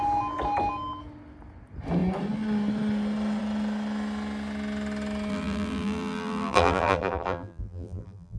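Level crossing warning alarm sounding its alternating two-tone pattern, which stops about half a second in. Then the barrier mechanism's motor starts up and hums steadily for about four and a half seconds while the barrier boom rises. It ends in a loud clunk and a brief rattle as the boom reaches upright.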